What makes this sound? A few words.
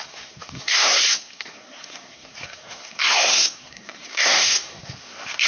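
adhesive tape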